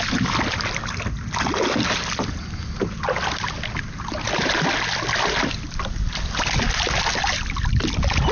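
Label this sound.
fish splashing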